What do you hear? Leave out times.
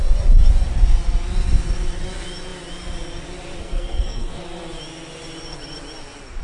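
DJI Phantom 3 Standard quadcopter's propellers buzzing with a slightly wavering pitch as it is flown down to land in strong wind.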